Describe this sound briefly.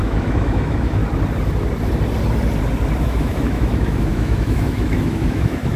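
Scania P tractor unit's diesel engine idling with a steady low rumble, wind buffeting the microphone.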